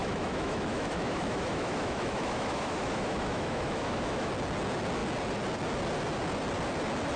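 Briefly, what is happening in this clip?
Loud, steady rush of wind over the microphone of a camera riding with a person flying face-down along a zip wire at speed.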